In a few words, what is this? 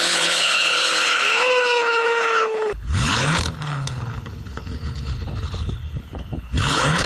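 car engine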